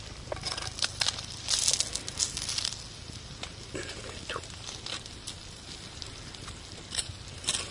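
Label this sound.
rustling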